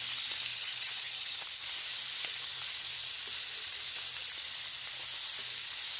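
Small whole fish sizzling in hot mustard oil in an iron kadhai: a steady, loud frying hiss, with a few faint clicks as the fish are turned over.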